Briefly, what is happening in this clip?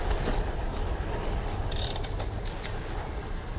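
Bicycle tyres rolling and crunching over a gravel path as the bike is ridden, with wind rumbling on the microphone.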